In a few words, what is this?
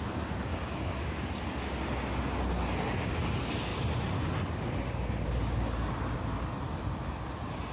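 wind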